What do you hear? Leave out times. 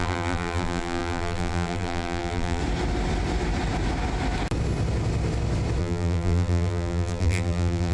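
Inside a semi-truck's cab at highway speed.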